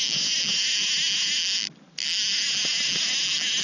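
A steady, high-pitched chorus of night-calling animals that drops out for a moment about two seconds in.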